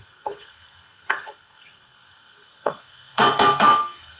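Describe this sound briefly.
Spatula stirring squid rings in a stone-coated wok, scraping and knocking against the pan in irregular strokes, with a light sizzle of the frying squid.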